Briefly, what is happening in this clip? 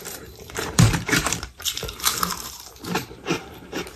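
Close-miked chewing and crunching of fried chicken, with irregular crisp crunches of the fried crust and a few sharper, louder bites.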